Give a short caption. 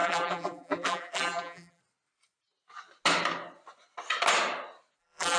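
Hard plastic Milwaukee PACKOUT tool boxes being stacked and locked together.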